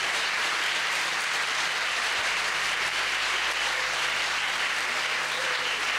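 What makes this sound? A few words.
applause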